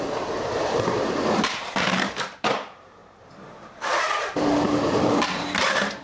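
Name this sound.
skateboard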